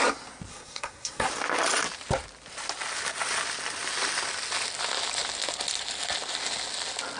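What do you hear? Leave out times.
A taped cardboard shipping box being pulled open.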